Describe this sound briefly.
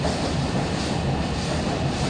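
Beijing Subway Fangshan line BDK03 metro train, with CRRC Times IGBT VVVF traction, passing through the platform at speed without stopping: a steady loud rumble of wheels and running gear.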